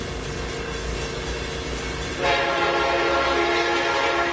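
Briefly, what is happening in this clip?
Diesel freight locomotive's air horn sounding as the train approaches.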